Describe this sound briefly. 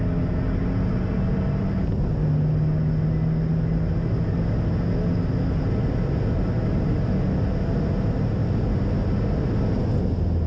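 Fiat 124 Abarth's 1.4-litre turbo four-cylinder heard from inside the cabin at full effort on a track lap, its pitch climbing through the revs and dropping back several times as the driver shifts and brakes. The engine note sits over road and wind noise.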